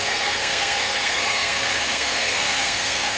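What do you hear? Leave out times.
Band sawmill running steadily and sawing a teak log, a constant mechanical drone with a steady whine from the blade.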